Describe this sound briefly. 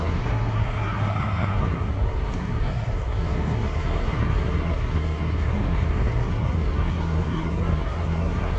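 Engine of a moving road vehicle running steadily under road and wind noise.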